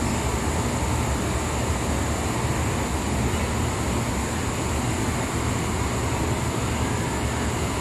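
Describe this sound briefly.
Hank dyeing machine for viscose yarn running: a steady mechanical hum and rush with a thin high whine held throughout.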